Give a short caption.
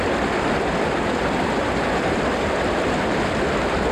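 Shallow river riffle.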